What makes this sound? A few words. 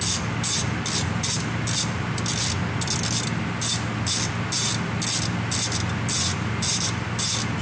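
ratchet wrench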